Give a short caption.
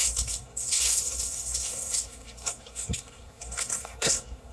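A bag of brown sugar crinkling and rustling as it is handled and opened, in several short bursts with quiet gaps between.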